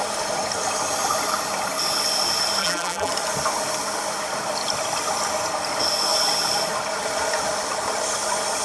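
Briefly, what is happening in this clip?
Underwater sound of scuba divers: a steady bubbling rush of exhaled air.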